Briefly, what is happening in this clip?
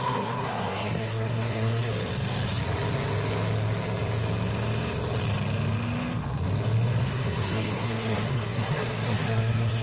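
Several demolition derby cars' engines revving hard at once, pitch rising and falling over and over as they rip around the arena.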